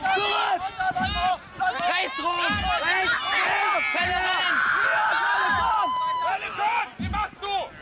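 Many young voices shouting and calling out over one another. Under them a low drum beat thumps steadily about every one and a half seconds: the Jugger stone count that times the game.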